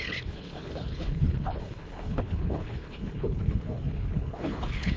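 Wind rumbling on the microphone over water lapping at a small boat's hull, with scattered light knocks and one sharp click about five seconds in.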